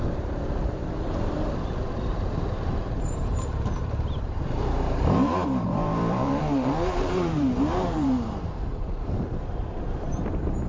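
Motorcycle riding on the road: steady wind and engine rumble, with an engine revving up and dropping back several times about halfway through.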